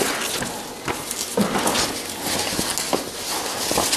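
Sheets of paper rustling and shuffling as they are leafed through by hand, with a sharp click about three seconds in.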